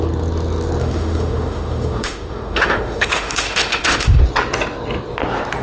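Handling noise from a smart lock's plastic keypad housing and its paper wrapping: a run of sharp, irregular clicks and crackles from about two seconds in, over a faint steady low hum.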